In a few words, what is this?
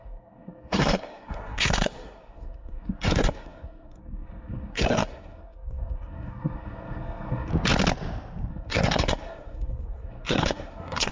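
submachine gun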